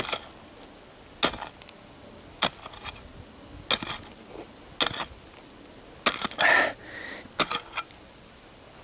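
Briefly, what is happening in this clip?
Pickaxe striking hard, compacted soil.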